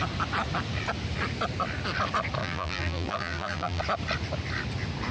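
Ducks quacking over and over in quick, short calls, over the steady rush of flowing floodwater.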